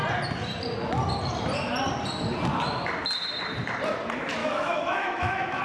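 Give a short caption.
Live high-school basketball game in a reverberant gym: crowd and players' voices chatter throughout, with a basketball bouncing on the hardwood floor and short high sneaker squeaks scattered across the play.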